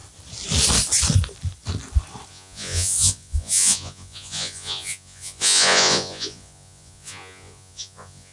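A hand rustling through hair stiff with hairspray, close to a clip-on microphone, in several short crunchy bursts, the loudest about six seconds in.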